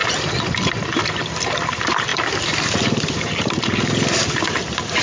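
Hands digging in wet mud and grass, squelching, with scattered short wet clicks and small splashes.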